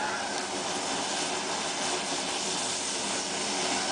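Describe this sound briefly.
A 36 V lithium battery pack burning after one of its cells was damaged, its flame and venting gas giving a steady hiss.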